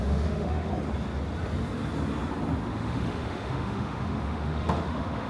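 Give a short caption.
Street traffic: a steady low rumble of vehicles running.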